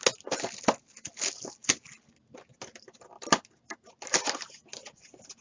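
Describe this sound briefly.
A sealed box of 2015-16 Panini Preferred basketball cards being opened by hand: wrapping torn and crinkled, cardboard flaps scraped and the packs inside handled, in an irregular run of sharp crackles and rustles.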